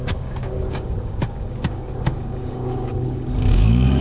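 1990 Ford Festiva's engine idling, with a few sharp clicks over the first couple of seconds. The engine then revs up under load about three and a half seconds in, as the car pulls forward onto a traction board in the snow.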